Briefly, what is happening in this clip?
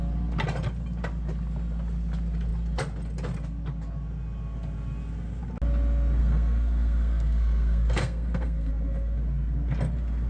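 Excavator's diesel engine running, its load and level stepping up and down several times, with repeated sharp metallic clanks from the machine at work.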